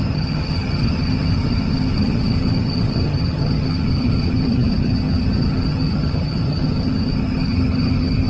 Freedom, MD, USA - The Sunken Hum Broadcast 164 - 365 Degrees of Night in Suburbia - 13 June 2013
Air conditioning units, overhead planes, crickets, cars passing....all just the sounds of nighttime in suburbia.